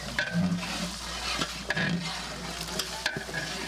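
Chopped vegetables sizzling in hot oil in a large cooking pot, stirred and scraped several times.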